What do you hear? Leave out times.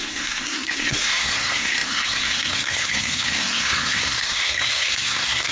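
Fish head pan-frying in hot oil in a large iron wok.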